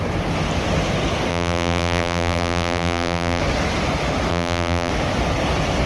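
Flood-swollen river rushing past the bank and pouring over a weir: a steady rush of water, with some wind buffeting the microphone.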